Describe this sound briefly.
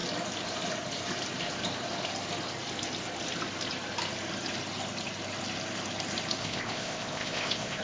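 Aquarium water draining from the overflow pipe into a sump container, a steady splashing rush.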